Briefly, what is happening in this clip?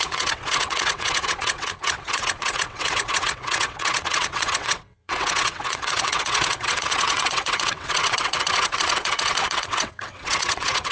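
Typewriter keys clacking in a fast, continuous run of strikes.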